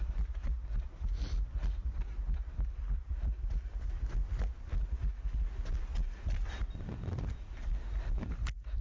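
A runner's quick, regular footfalls on paving, picked up by a head-mounted action camera, over a constant low rumble of wind buffeting the microphone. A single sharp click stands out near the end.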